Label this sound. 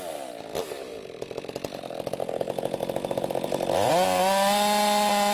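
chainsaw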